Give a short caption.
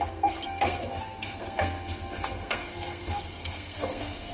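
Cumin seeds sizzling in hot oil in a non-stick kadhai, stirred with a wooden spatula that taps and scrapes against the pan.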